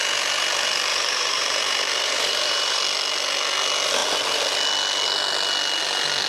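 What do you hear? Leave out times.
EGO 56-volt cordless hedge trimmer running, its reciprocating blades cutting through shrub branches: a dense buzz with a steady high whine.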